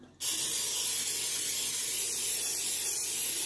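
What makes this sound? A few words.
aerosol spray can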